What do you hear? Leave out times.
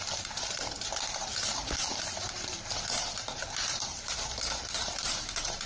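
Hand wire whisk beating a thick ghee and sugar mixture with gram flour and semolina in a stainless steel bowl, its wires clicking and scraping against the steel in a rapid, uneven rhythm.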